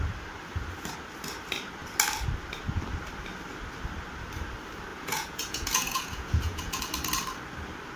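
Plastic toy stacking rings clattering on a hard stone floor: a sharp knock about two seconds in, then a quick run of ringing clicks from about five to seven and a half seconds as a ring falls, bounces and rattles to rest. A few dull low thumps come in between.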